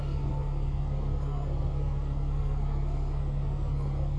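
Citybus route 18X bus running along the road: steady engine and road noise with a constant low hum.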